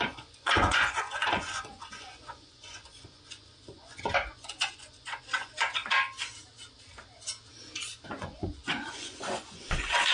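Scattered metallic clicks and clinks of a Honda Z50's exhaust pipe, mounting stud and bolts being handled while the exhaust is worked into place by hand. The handling gets busier near the end.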